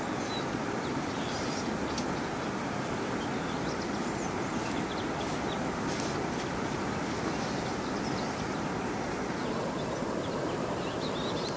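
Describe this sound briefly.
Steady outdoor background noise with small birds chirping on and off throughout.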